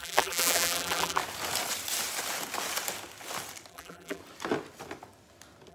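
Crinkling and rustling as something is handled, with scattered clicks and a sharp knock a little before four and a half seconds in, then quieter.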